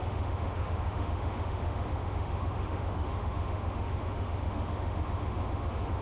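A vehicle running steadily in motion: a constant low rumble under an even noise, growing slightly louder near the end.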